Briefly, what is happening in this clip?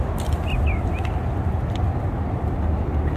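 Steady low outdoor rumble.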